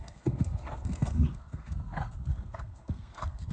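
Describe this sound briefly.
Young grey horse's hooves thudding on the sand arena footing as it canters on the lunge, in an uneven run of strikes that swells at times as the horse passes closer.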